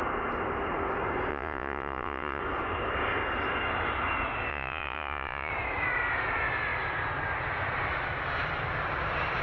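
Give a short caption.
Boeing 777-200ER's twin Pratt & Whitney PW4000 turbofans, loud and steady through the landing.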